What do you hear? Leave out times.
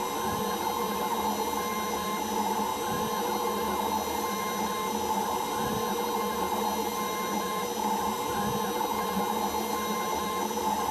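CNC router spindle spinning at a steady high speed with a fine tapered bit cutting a relief carving, giving a constant high whine and cutting hiss.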